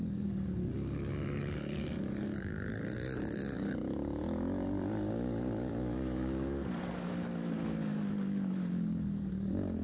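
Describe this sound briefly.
Race ATV quad's engine heard on board while racing, revving hard with its pitch climbing and dropping again and again as the rider works the throttle and gears.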